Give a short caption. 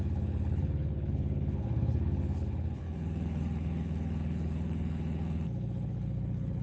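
Engine of a tracked spider crane running under load as it hoists a stone stair tread. Its pitch and level shift several times as the lift goes on.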